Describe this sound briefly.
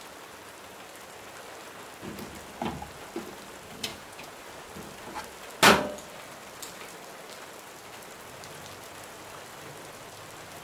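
Steady rain falling, a soft even hiss. A few sharp knocks break through it.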